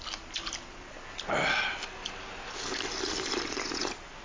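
A person eating watermelon punch with ice from a metal ladle. Small clicks of the ladle against the glass bowl and ice come first, then a short, louder slurp about one and a half seconds in, followed by softer slurping and chewing.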